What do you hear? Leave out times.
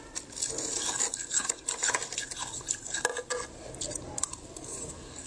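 Metal spoon scraping thick, crusty freezer frost.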